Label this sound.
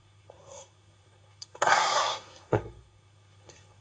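glass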